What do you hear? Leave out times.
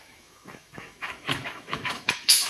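LEGO Technic pneumatic hand pump being worked in short strokes, a run of faint puffs and plastic clicks.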